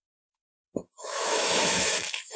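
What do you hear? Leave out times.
A knife slicing repeatedly through packed crunchy kinetic sand.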